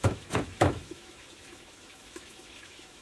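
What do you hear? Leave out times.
Wooden pestle pounding garlic in a clay mortar.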